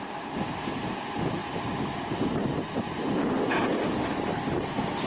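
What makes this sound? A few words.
hydraulic breaker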